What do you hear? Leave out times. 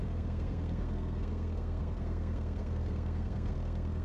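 1948 Ford 8N tractor's four-cylinder flathead engine running at a steady, even speed while the tractor drives along, with a low, unchanging tone.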